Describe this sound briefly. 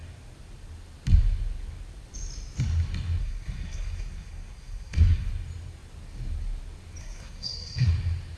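A basketball bouncing on a hardwood gym floor: about five irregular, heavy thumps that echo through the hall, with a few short, high sneaker squeaks in between.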